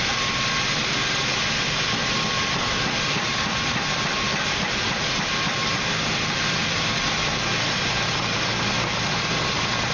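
Flight-deck sound of a Boeing 737 MAX on its takeoff roll at takeoff thrust. Its CFM LEAP-1B engines and the rushing air and runway rumble make one loud, steady noise with a faint steady tone in it, as the jet accelerates from 80 knots toward V1.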